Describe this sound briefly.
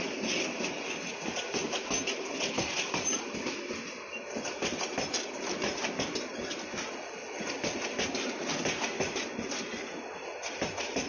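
Bangladesh Railway intercity express passenger coaches rolling past close by. Their steel wheels make a steady, loud rumble with rapid clickety-clack over the rail joints.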